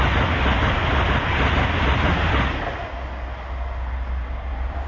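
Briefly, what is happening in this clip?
An LNER Azuma high-speed train passing at speed.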